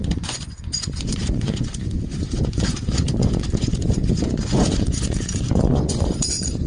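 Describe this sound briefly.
Irregular metal clicks and knocks of hand work on a car's exhaust pipe and clamp from underneath, over a steady low rumble.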